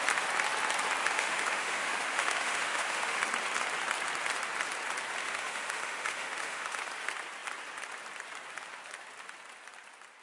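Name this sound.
applause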